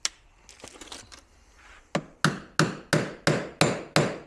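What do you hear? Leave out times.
A hammer striking a stiff metal scraper wedged into the seam of a plastic battery case, driving the blade in to split the glued lid off. It begins with a few light clicks and scrapes of the blade along the seam.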